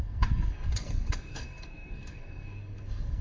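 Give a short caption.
Irregular metallic clicks and clinks of a spark plug socket wrench being turned in the plug wells as the engine's spark plugs are unscrewed, over a steady low hum.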